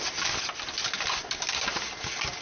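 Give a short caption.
Gold foil origami paper crinkling and crackling as fingers crease and shape the folds of a paper star: a steady run of dense, crisp crackles and small snaps.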